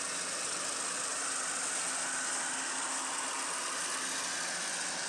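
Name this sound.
riding mower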